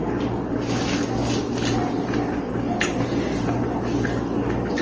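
Chewing and mouth sounds of someone eating by hand, with a few sharp smacks or crunches, over a steady low hum.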